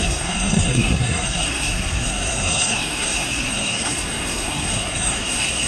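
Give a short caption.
Truck-mounted knuckle-boom crane's engine and hydraulics running steadily under load, with a constant high whine over the drone and low rumbles that rise and fall.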